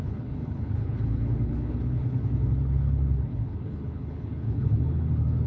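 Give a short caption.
Engine of a Mercedes-Benz Citaro C2 G articulated bus with a Voith automatic gearbox running under way. The engine note rises and falls several times as the bus accelerates and eases off.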